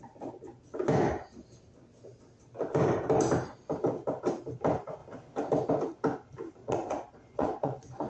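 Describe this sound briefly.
Hand screwdriver turning the mounting screws of a wall switch into a metal electrical box: irregular scraping and clicking of metal on metal.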